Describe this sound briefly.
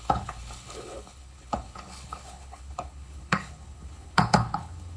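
A plastic spoon stirring meatballs and chopped tomato in a nonstick pot, with a few sharp knocks of the spoon against the pot.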